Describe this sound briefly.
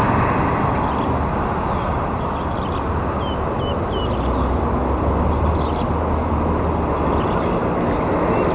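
Road traffic noise with a low rumble, one vehicle swelling past from about a quarter to just over half way through, and faint bird chirps above it.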